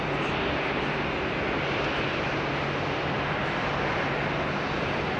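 Boeing 747 freighter's four jet engines at takeoff thrust during the takeoff roll: a loud, steady roar with a low steady hum beneath it.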